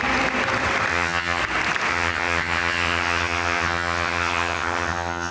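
Crowd applauding steadily, a dense clapping hiss with no break.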